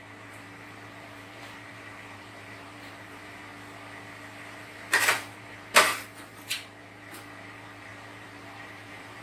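A metal spoon knocking and scraping against a large aluminium cooking pot a few times about halfway through, as thick vegetable soup is scooped out, over a steady low hum.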